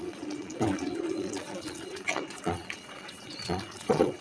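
Near quiet: a few faint clicks of a metal spoon against an aluminium pot as rice is stirred, and a faint low murmur about a second in.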